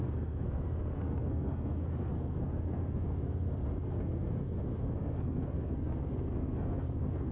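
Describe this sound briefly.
Harley-Davidson Road Glide's V-twin engine running steadily at cruising speed, mixed with heavy wind noise on the microphone.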